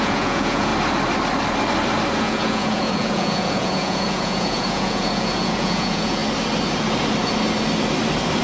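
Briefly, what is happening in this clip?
KD SA134 diesel railcar rolling slowly along the platform, its diesel engine running with a steady low hum.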